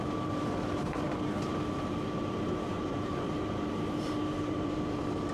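Tram running with a steady hum that carries a constant low tone and a constant higher whine, and a single light click about a second in.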